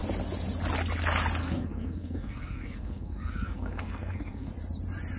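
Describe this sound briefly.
Surface lure for snakehead being jerked and popped across the water by the rod.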